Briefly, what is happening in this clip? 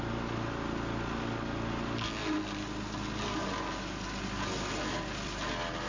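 Echo Bear Cat chipper-shredder's small gasoline engine running steadily.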